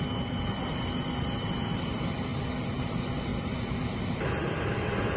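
Steady rushing airfield noise with a faint engine hum through it, shifting a little about four seconds in.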